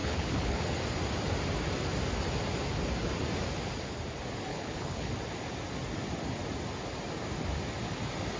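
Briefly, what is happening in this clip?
Water gushing through the open sluice of a marina lock gate and crashing into the chamber as the lock fills: a steady rush of churning white water.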